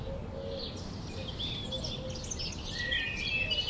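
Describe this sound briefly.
Sparrows chirping in quick series of short, high chirps, with a steady low rumble of background noise underneath.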